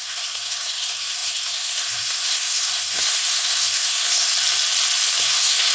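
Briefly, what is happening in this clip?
Hot oil sizzling in a wok with chopped garlic as pieces of naem (Thai sour fermented pork) are crumbled in, the sizzle growing gradually louder as more pork goes in.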